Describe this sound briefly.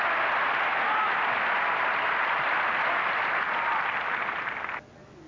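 Tennis balls struck by rackets on a grass court.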